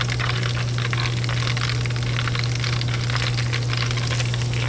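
Canola oil with butter in a pot bubbling and crackling as battered snapper pieces are dropped in to deep-fry: a fine, even crackle, with the oil not quite hot enough yet.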